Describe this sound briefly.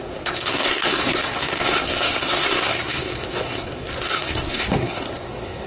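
Clear plastic packaging bag crinkling and rustling as a folding camping cutlery set is unwrapped.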